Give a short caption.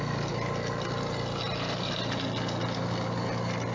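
Battery-powered Trackmaster Thomas toy engine running on plastic track, its motor and gears whirring steadily.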